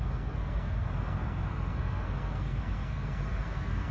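Steady low rumble of outdoor background noise picked up by a phone microphone.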